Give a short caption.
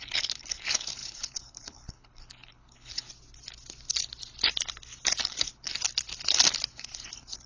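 Trading-card pack wrappers (2022 Diamond Kings) crinkling and being torn open by hand, with cards handled and stacked, in irregular bursts of crackle.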